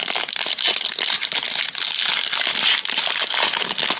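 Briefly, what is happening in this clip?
Foil football trading-card pack being torn open and pulled apart by hand: a dense crinkling and crackling of the foil wrapper.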